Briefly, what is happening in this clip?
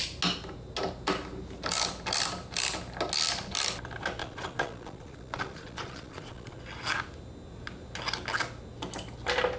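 Ratchet wrench with a 10mm socket clicking faintly in irregular short runs as it unthreads the mounting bolts of a Honda small engine's air filter housing and carburetor.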